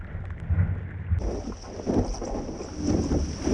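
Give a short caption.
Water rushing and splashing around a stand-up paddle board riding through whitewater, heard from a board-mounted camera, with a low wind rumble on the microphone and irregular sharp slaps as spray hits the camera.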